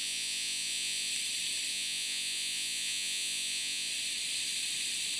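TIG welding arc running steadily on clean mild steel as filler rod is fed into a fillet weld: an even, unbroken high hiss.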